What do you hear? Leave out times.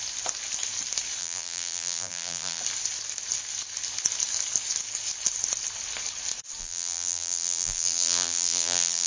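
Potato wedges sizzling as they fry in oil in a metal wok, with a metal spatula now and then scraping and turning them.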